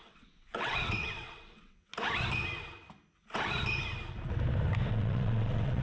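Honda EX650 portable generator's small four-stroke engine being cold-started on choke after months of standing: the recoil starter cord is pulled three times, and the engine catches on the third pull about four and a half seconds in and settles into a steady run.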